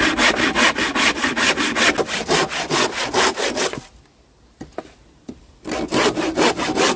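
Handsaw cutting a block off the end of a wooden batten, with quick back-and-forth strokes about four a second. The sawing stops about four seconds in and starts again after a short pause.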